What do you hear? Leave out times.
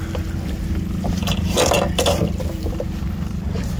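Small boat's outboard motor idling, a steady low rumble with a faint even hum.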